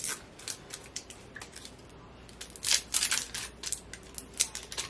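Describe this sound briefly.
Packaging crinkling and crackling in quick bursts as a mini lip pencil is unwrapped by hand.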